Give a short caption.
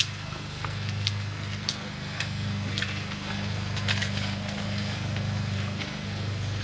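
A steady low engine hum from a motor running in the background, growing slightly louder. Scattered sharp clicks and a brief crackle come from tent pegs and gear being handled.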